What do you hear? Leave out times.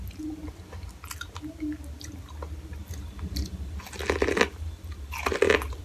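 Biting into and chewing corn on the cob dressed with mayonnaise, hot sauce and cheese, close to the microphone.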